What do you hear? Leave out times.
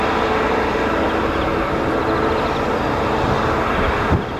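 Freightliner Class 66 diesel-electric locomotive running under power as it hauls a train of hopper wagons, its diesel engine droning steadily and growing slowly louder as it approaches.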